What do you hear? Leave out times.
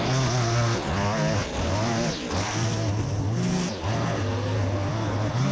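Two-stroke petrol line trimmer (whipper snipper) engine running, its speed rising and falling as it is throttled.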